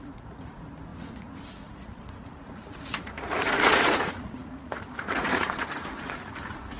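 A large mixing console's metal frame scraping and sliding as it is tipped up and shoved into a van, in two long noisy scrapes about two and a half and four and a half seconds in, the first the louder.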